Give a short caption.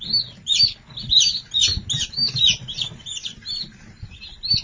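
Young chick peeping.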